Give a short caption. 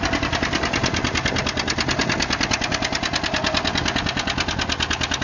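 1957 John Deere 620LP tractor's two-cylinder LP-gas engine running while the tractor is driven, with a rapid, even beat of exhaust pulses.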